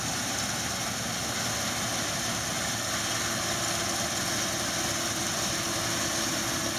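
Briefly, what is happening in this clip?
Claas Lexion combine harvesters running while cutting wheat, a steady engine and machinery drone.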